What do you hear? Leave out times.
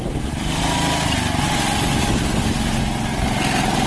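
Small engine of a homemade off-road buggy running steadily under load as it drives through muddy water, with water splashing around the wheels.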